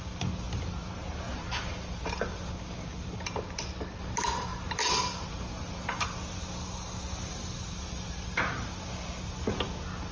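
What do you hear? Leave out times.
Milwaukee Fuel cordless impact wrench hammering on a push mower's belt idler bolt.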